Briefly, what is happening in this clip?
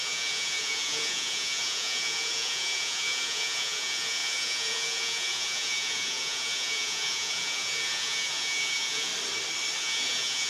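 Electric wall sander with dust extraction running steadily while sanding a plastered wall: a constant motor whine over the hiss of suction.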